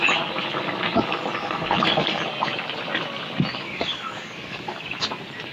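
A steel kadai of curry lifted off a wood fire and set down on the ground, with scattered clicks and knocks of metal and one firmer knock about three and a half seconds in, over a low crackling hiss.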